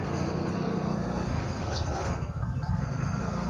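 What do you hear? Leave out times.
An engine running with a steady low drone.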